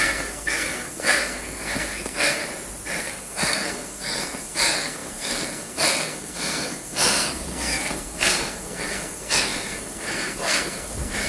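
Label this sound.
breathing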